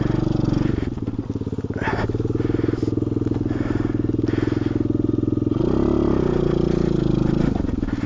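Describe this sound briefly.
A Trailmaster TM29 pit bike's 125cc four-stroke engine running under load as it is ridden.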